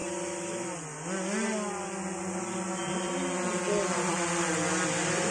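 Small quadcopter drone hovering overhead, its propellers giving a steady buzzing whine. The pitch dips and rises a little over half a second in and wavers again near the end as the drone manoeuvres.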